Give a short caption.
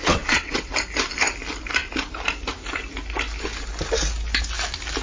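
Close-miked chewing of crispy fried chicken.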